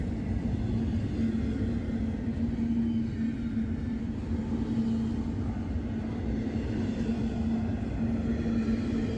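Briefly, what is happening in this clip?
Double-stack intermodal freight train rolling past close by: a steady rumble of the container cars' wheels on the rails, with a steady low tone running under it.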